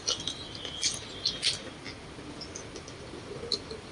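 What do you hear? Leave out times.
Close-up chewing of grilled potato.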